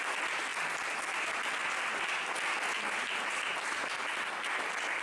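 Audience and panel applauding: dense, steady clapping.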